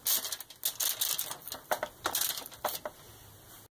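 Aluminium foil crinkling in a series of short crackles as a raw beef roast is moved about on it.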